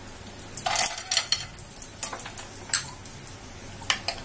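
Chopped cashews and almonds dropped into a nonstick frying pan of hot ghee to roast: a run of light clattering hits, the loudest about a second in, over a faint sizzle.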